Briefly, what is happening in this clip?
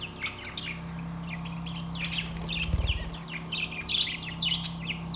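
A flock of budgerigars chirping and chattering: many short, high chirps in quick succession that come in busy clusters.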